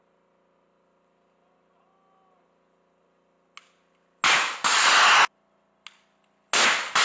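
Two shoulder-fired Javelin anti-tank missile launches. Each is a loud blast followed within half a second by a second, longer burst of rushing noise, and each is preceded by a faint click. The second launch trails off slowly near the end.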